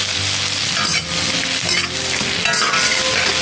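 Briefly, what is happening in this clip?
Shrimp frying in hot oil in a ZWILLING Nova Plus wok.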